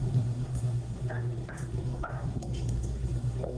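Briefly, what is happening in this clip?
Table-side eating sounds: chopsticks and wooden sushi boards clicking and knocking now and then, with chewing, over a steady low hum.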